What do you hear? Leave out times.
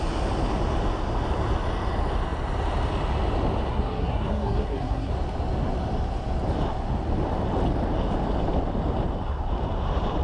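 Wind rushing over the microphone of a bicycle-mounted camera while riding along a paved road.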